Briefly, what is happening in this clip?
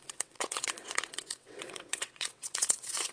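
Foil Pokémon booster pack wrapper crinkling and crackling irregularly as it is handled.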